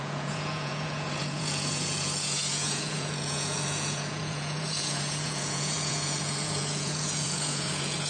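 Hand-held fiber laser head firing on a steel plate: a hiss with spark crackle starts about one and a half seconds in and swells a few times, over a steady machine hum.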